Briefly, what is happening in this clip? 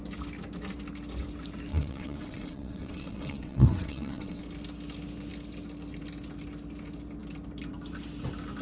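Stainless steel pot of boiled eggs clanking several times in a steel sink.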